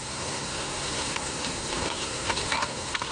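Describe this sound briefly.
Clinks and clatter of a small folding metal camp stove being handled.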